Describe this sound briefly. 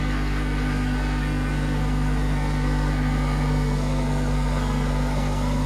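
Compact tractor's diesel engine running steadily.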